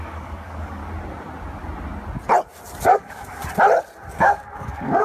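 Bernese mountain dog barking during rough play, five short barks about two thirds of a second apart, starting about two seconds in.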